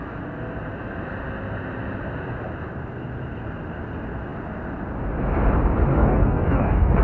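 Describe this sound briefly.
City street traffic noise picked up by a tiny spy camera's built-in microphone.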